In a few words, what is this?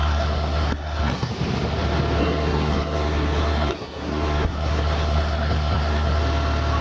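fireworks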